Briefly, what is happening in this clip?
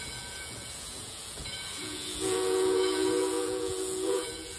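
Steam whistle of No. 40, a 2-8-2 Mikado steam locomotive, blowing one long blast as the train departs.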